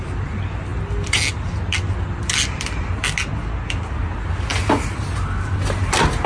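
Black rubber fuel hose being handled and uncoiled: a series of short, irregular rubbing and scraping sounds, the loudest near the end, over a steady low hum.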